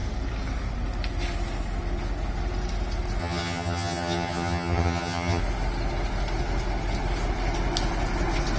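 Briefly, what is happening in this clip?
Diesel engine of a loaded Mitsubishi Fuso dump truck running under load as the truck moves slowly.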